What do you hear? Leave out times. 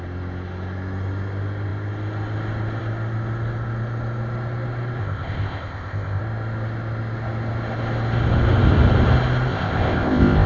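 Suzuki Hayabusa's inline-four engine pulling under way.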